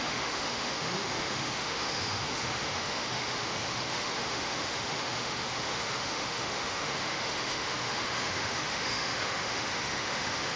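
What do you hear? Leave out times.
Steady rain falling, an even hiss with a few faint ticks.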